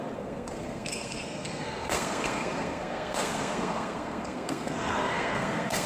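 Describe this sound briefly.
Badminton rackets striking the shuttlecock.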